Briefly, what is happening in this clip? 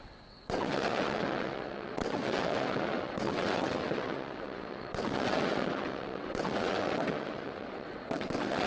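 Champion Brocade Crown 20 mm 16-shot firework cake firing its shots in quick succession.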